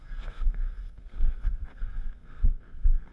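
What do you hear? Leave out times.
A runner's footfalls jolting a body-worn camera.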